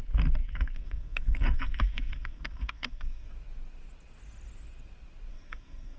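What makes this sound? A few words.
wind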